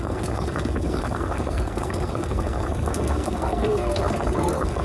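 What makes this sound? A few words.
boiling pot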